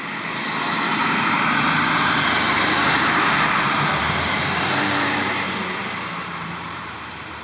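A road vehicle passing by: tyre and engine noise swells to a peak about two and a half seconds in, then fades away over the next few seconds.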